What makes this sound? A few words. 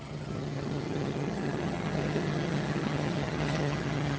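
motorcycle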